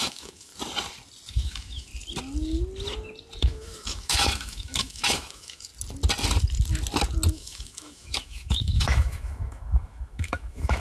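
Picks and mattocks striking and scraping stony ground while digging a trench, a string of irregular sharp knocks and clinks of metal on rock, the loudest about three and a half seconds in, over a low wind rumble.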